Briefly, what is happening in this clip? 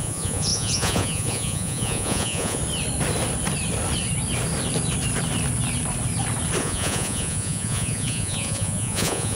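Small birds chirping over and over in short falling calls, over a steady high whine and a low hum. Soft rustles and clicks come from a kitten clambering on a netted hammock.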